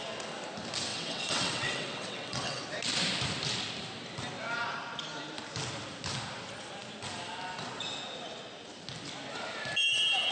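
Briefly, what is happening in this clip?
Indoor volleyball play: sharp slaps and thuds of the ball being hit and landing on a hardwood court, mixed with players' shouts and calls, echoing in a large hall.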